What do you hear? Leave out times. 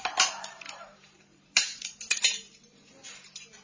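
Plastic remote-control casing being knocked and pried open: a series of sharp plastic clacks and knocks, about seven, at irregular intervals.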